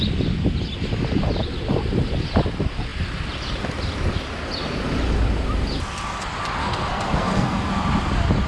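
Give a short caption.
Wind buffeting the microphone and tyre and road noise from a Lime electric moped riding along a city street, uneven and gusty throughout.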